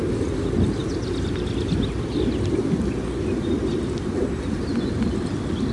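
Steady low rumble of wind buffeting the microphone beside a pond, with faint high bird chirps now and then.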